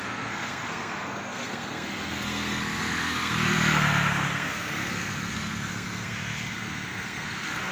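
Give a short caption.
A motor vehicle passing on a road.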